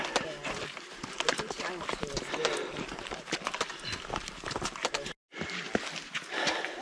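Footsteps of hikers on bare sandstone, a run of irregular scuffs and taps, with faint voices talking in the background. The sound drops out completely for a moment a little past the middle.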